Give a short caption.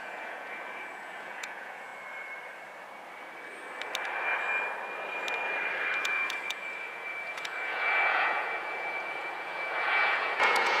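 Boeing 737-300's two CFM56-3 turbofan engines on final approach, a steady high whine over a rushing roar that grows louder as the jet comes overhead.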